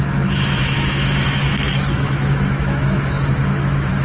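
Hiss of a vape being drawn on, with air rushing through the atomizer over the firing coil. It starts about half a second in and lasts about a second and a half, over a steady low hum.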